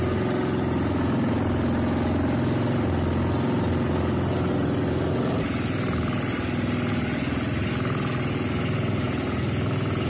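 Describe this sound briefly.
Engine of a motorized outrigger boat running steadily under way, loud and even, with two brief dropouts in the sound.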